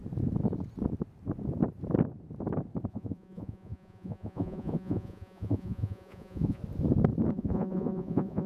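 Wind buffeting the camera microphone in uneven gusts, a low rumbling flutter that grows stronger in the last few seconds.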